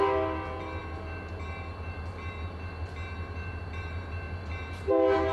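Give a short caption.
Diesel locomotive horn sounding the grade-crossing signal, long, long, short, long, over the locomotive's engine running.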